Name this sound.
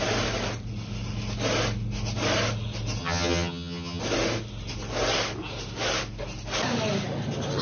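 carpet rake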